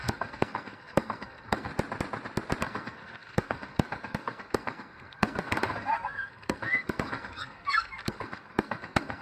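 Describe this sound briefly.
Fireworks display going off.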